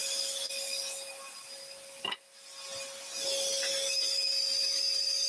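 Scroll saw running with a steady hum while its blade rasps through a wooden board. About two seconds in a sharp click comes and the cutting noise briefly drops away, then the saw comes back louder and steady.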